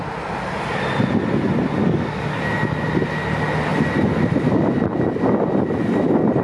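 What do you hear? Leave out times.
A Northern Sprinter-family diesel multiple unit running slowly through a station, its underfloor diesel engine running with a steady high whine that slowly falls in pitch.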